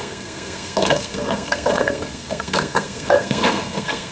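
Chopped celery pieces dropped by hand into a crock pot, onto baby carrots and a chuck roast, making faint, irregular light taps and clicks that start about a second in.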